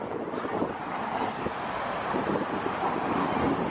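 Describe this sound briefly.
Steady road traffic passing close by on the roadway, with wind buffeting the microphone.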